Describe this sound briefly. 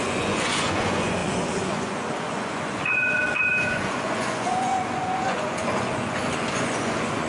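A Melbourne tram running on its rails.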